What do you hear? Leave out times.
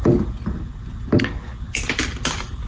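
Cutters snipping the wires of a new throttle position sensor pigtail to shorten it: sharp snips and clicks.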